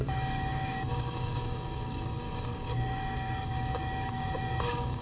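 Steady hiss of a gas torch flame heating a small steel slug, over a constant low hum; the hiss and its steady tones shift abruptly a few times.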